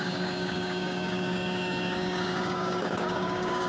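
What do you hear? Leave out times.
Roomba i7 robot vacuum's motors running with a steady hum of several tones as it turns and backs toward its Clean Base while trying to dock.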